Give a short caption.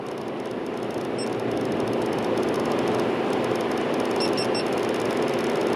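Steady road and engine noise inside a car cabin at highway speed.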